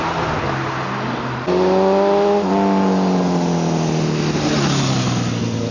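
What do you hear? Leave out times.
Motorcycles, with a car among them, passing one after another on a winding road, their engine notes rising as they accelerate and falling away as they go by. Several separate passes follow each other.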